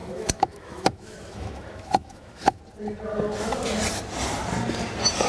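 Several sharp clicks of hard plastic dash trim being handled and seated, then steady scraping and rustling as screws are driven back into the trim under the steering column with a hand screwdriver.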